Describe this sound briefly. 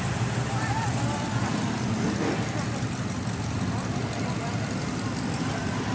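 Cars rolling slowly past one after another, their engines running at low speed.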